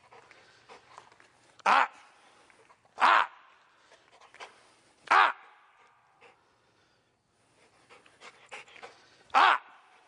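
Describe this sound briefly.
A dog barking: about six single, short barks.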